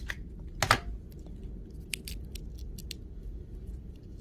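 Green plastic 5/8 inch craft hole punch snapping shut and springing back with sharp clicks in the first second, punching a nail polish strip, followed by a run of lighter clicks and taps.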